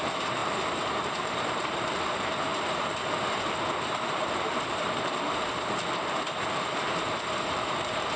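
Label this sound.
rain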